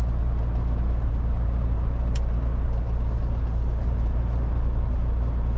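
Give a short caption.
MAN TGX 18.440 semi-truck driving at a steady speed: a constant low engine and road drone that holds level throughout, with a few faint clicks.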